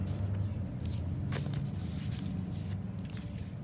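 Paper banknotes and clear plastic binder envelopes rustling and crinkling as they are handled, with a few short sharp crinkles, the clearest about one and a half seconds in.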